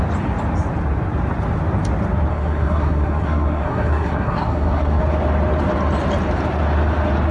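Seaside outdoor ambience: a steady, low, noisy rumble with no single clear source. A faint steady hum joins about halfway through, and there are a few faint high chirps.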